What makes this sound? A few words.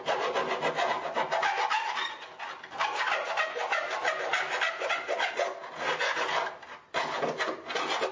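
power tool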